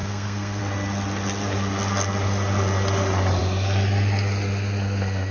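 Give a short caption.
EGO Power+ Select Cut 56-volt brushless cordless electric lawn mower running under load as it cuts tall grass.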